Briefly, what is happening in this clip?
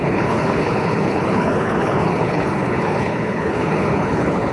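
Hand-held gas torch flame rushing steadily as it heats a cast bronze sculpture for a hot patina.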